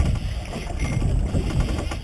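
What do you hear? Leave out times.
Wind buffeting the microphone in gusts, with sea water lapping against a small boat's hull.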